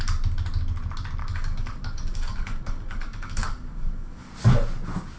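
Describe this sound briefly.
Typing on a computer keyboard: a run of quick key clicks.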